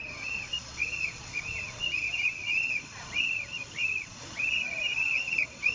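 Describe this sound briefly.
A crowd of marchers blowing yellow plastic whistles.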